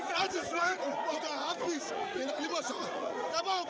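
A man speaking loudly and close to the microphone over the chatter of a crowd of protesters.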